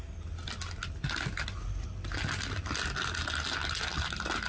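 Light rustling and crinkling with many quick small clicks, getting busier about two seconds in.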